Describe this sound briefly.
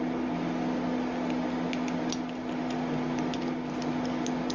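Small sharp clicks and taps of plastic and metal as a pager's casing is pried apart with a small screwdriver.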